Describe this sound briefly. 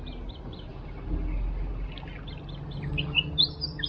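Birds chirping and calling in the riverside trees.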